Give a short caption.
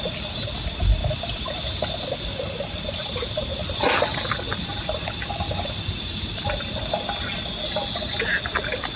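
Night insect chorus, crickets among them: a faint, steady high-pitched trill.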